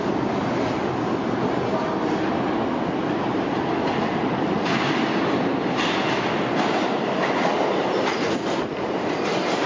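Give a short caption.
A New York City subway train comes out of the tunnel and rolls along the platform.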